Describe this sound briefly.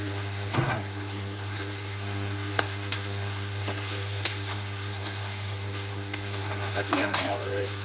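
Metal spatula stirring and scraping a thick dried-fish and vegetable curry in a nonstick wok, with a light sizzle over a steady low hum.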